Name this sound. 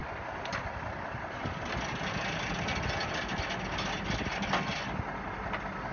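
truck engine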